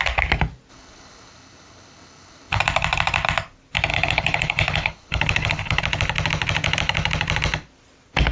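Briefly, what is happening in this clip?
Fast typing on a TM680 mechanical keyboard modded with a polycarbonate plate, PE foam, tape and case foam, fitted with lubed Gateron black clear/black switches and XDA-profile dye-sub keycaps about 1.5 mm thick: a dense run of key clicks.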